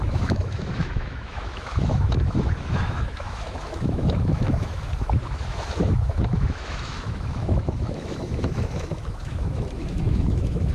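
Wind buffeting the microphone in uneven gusts over water sloshing against a sea kayak. Near the end comes a sharp click, followed by a few short high chirps.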